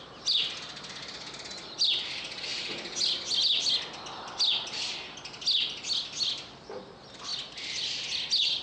Carrer Tramuntana, Bellcaire d'Empordà, Girona, Espagne - Bellcaire d'Empordà, Girona, Espagne
Bellcaire d'Empordà, Girona, Espagne
Ambiance du matin
Prise de sons : JF CAVRO - ZOOM H6